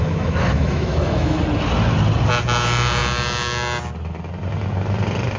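Scania V8 diesel truck engine running at low revs while pulling away, with one air-horn blast about a second and a half long near the middle.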